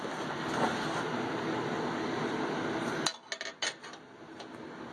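A steady gritty scraping noise for about three seconds that stops abruptly, followed by a few light metallic clinks of a steel plate being set against a welded frame bracket.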